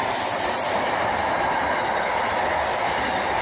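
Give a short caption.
Container freight train passing through a station.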